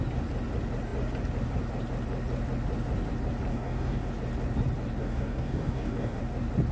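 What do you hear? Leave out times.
Fishing boat's engine running steadily, a continuous low drone.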